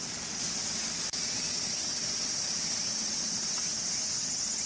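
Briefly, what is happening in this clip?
A steady, high-pitched chorus of insects, shrilling without pause.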